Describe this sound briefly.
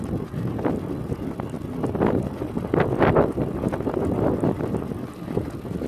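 Bicycle rolling over a gravel road, pulled by two dogs, with tyre noise rising and falling.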